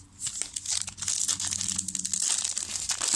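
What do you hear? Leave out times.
A foil-lined Topps Big League baseball card pack being torn open and its wrapper crinkled by hand: a dense crackle of foil and plastic.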